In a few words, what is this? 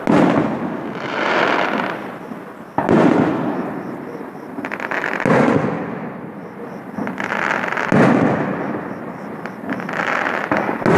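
fireworks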